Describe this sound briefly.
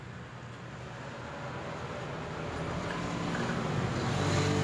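A road vehicle passing by.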